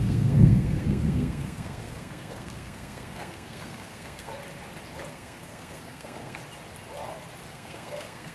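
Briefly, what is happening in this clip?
Steady rain falling during a thunderstorm. There are two rumbles of thunder.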